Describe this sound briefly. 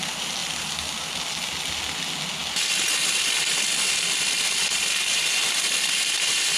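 Pork medallions frying in a small pan over a little wood fire.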